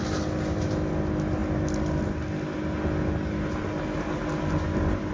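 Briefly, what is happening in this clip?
Bandit Intimidator 12XP wood chipper with its 120 hp Cat diesel engine running steadily at working speed while pine brush is fed through. The chipping comes in several spells of loud crackling and grinding as branches go in, with only the engine's steady drone in between.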